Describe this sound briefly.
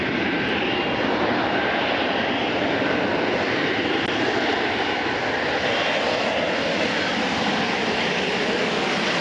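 F-35B fighter flying slowly in STOVL mode on its jet engine and lift fan.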